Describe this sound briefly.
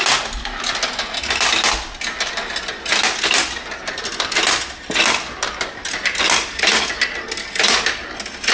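Marbles rolling and clattering down a Gravitrax marble-run tower of stacked plastic track pieces, with many sharp, irregular clicks as they hit the track and drop from level to level.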